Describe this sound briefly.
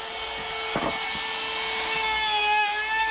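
DeWalt compact router running at full speed with a steady whine while its bit rounds over the edge of a plywood board.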